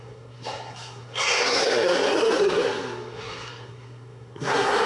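A person taking deep, forceful breaths during cat-cow diaphragmatic breathing: two loud breaths, each about a second and a half long, the first about one and a half seconds in and the second near the end.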